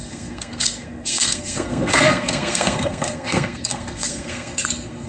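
Metal tongs clicking and scraping on a foil-lined pan while cooked chicken pieces are moved about: scattered light clicks and rustles, the loudest a little over one and a half seconds in.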